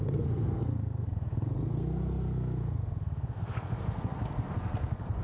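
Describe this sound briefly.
Small motorcycle engine running under way.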